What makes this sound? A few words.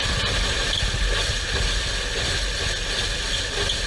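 truck engine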